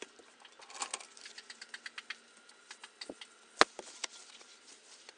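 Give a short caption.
Broom sweeping a floor.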